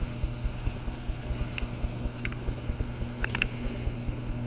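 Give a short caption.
Reef aquarium's hang-on-back power filter and powerhead running: a steady low hum with a fast, even rattling pulse underneath, and a few light clicks.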